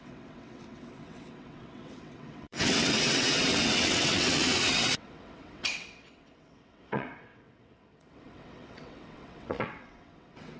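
Cordless drill driving a 1-1/2-inch bi-metal hole saw through a pine vanity top, cutting the drain hole: a loud, steady cut for about two and a half seconds that starts and stops abruptly. Then three sharp knocks, the last a quick double.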